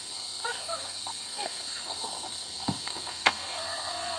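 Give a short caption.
Chickens clucking and calling around scattered feed.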